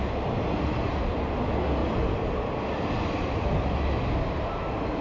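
A five-car train of KiHa 40 and KiHa 47 diesel railcars passing close by at speed without stopping, with a steady rumble of the engines and wheels on the rails.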